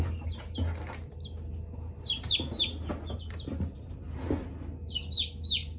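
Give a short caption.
Young chicks peeping in short, high, repeated chirps, often in quick twos and threes, while their beaks click and tap on ceramic plates and bowls as they peck at food.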